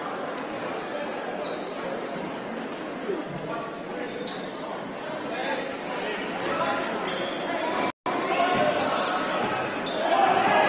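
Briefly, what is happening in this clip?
Basketball game sounds in a large, echoing gym.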